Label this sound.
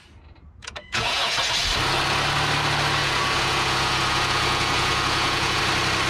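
car engine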